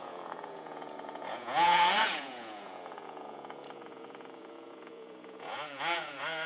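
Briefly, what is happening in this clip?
The small two-stroke petrol engine of a large-scale RC buggy, on its first run after winter storage, revving in short throttle bursts.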